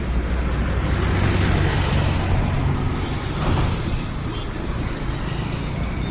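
Road traffic noise: passing vehicles' engines and tyres. A heavy vehicle's low rumble fades in the first second or so.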